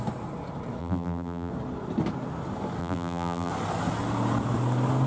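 Steady road noise from inside a slowly moving car, with a sharp click about two seconds in. A parked fire engine's engine runs close beside the car, its low drone growing louder from about three and a half seconds in as the car passes it.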